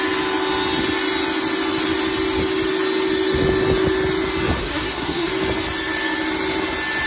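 Wood-Mizer LT20 band sawmill running, its motor and band blade giving a steady hum, with a brief knock nearly four and a half seconds in.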